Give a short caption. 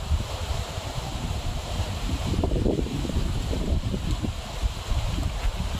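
Wind buffeting a phone's microphone outdoors.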